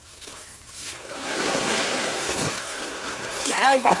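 Water splashing and churning as a person wades into a muddy canal, starting about a second in and lasting a couple of seconds; a voice calls out near the end.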